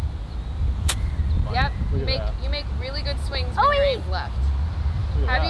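A golf club striking the ball on a full approach shot: one sharp crisp click about a second in, over a steady low rumble.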